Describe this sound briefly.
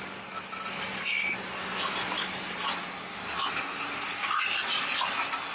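Plastic Bruder JCB 4CX toy backhoe loader pushed by hand, its bucket scraping and scooping ash and grit on concrete, with small clicks and rattles of debris.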